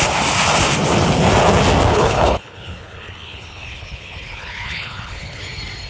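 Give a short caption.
An F-16 Fighting Falcon's single jet engine passing close on landing approach.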